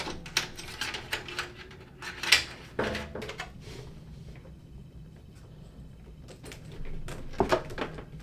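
Hands fitting parts into a desktop PC case: a scatter of small clicks and knocks, the sharpest about two seconds in, then a quieter stretch with a few more clicks near the end.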